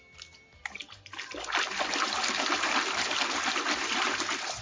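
Water rushing and splashing, starting about one and a half seconds in, as mud is washed off a plastic toy elephant.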